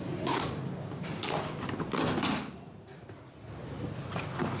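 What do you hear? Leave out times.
Cardboard shipping box being slit open with a box cutter and its flaps pulled back: cardboard and packing tape scraping and rustling.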